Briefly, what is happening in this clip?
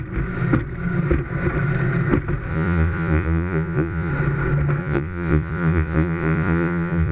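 Speedboat running at high speed. Its engine drones steadily under the rush of wind and water, with frequent short thumps as the hull meets the chop.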